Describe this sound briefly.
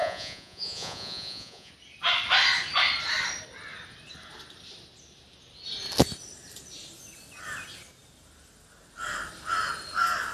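A crow calling outdoors: repeated harsh caws, mostly in short runs of two or three.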